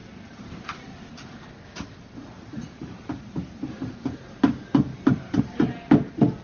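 Bowl scraper dragged back and forth over the hardened, textured cold wax and oil surface of a wooden cradled panel, making a run of scraping knocks. The knocks start faint and grow loud and regular, about three a second, from about four and a half seconds in.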